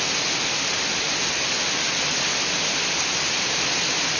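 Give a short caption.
Heavy rain pouring down in a steady, loud hiss, with no let-up.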